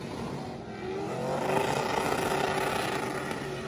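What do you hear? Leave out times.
Pickup trucks doing burnouts: engines held at high revs with the tyres spinning, the pitch rising and falling again and again.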